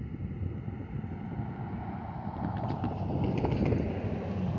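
A car driving past on the road at the crossing, its tyre and engine noise swelling to a peak about four seconds in and then easing, with some wind on the microphone.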